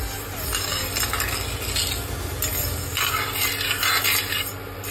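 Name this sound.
spatula stirring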